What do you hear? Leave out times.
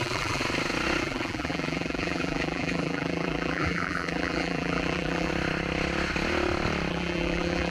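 Dirt bike engine running as the bike is ridden over a rocky riverbed, heard from the rider's helmet.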